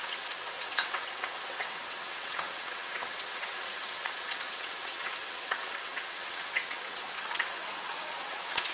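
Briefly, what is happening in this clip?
Batter-coated chicken strips deep-frying in a pan of hot oil: a steady sizzling hiss with many scattered sharp crackles and pops.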